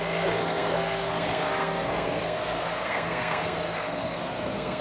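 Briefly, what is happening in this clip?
Pressure washer running with a steady motor-and-pump hum, its water jet spraying and spattering against a motorcycle's drive chain, sprockets and swingarm as it rinses off the cleaning product and grime.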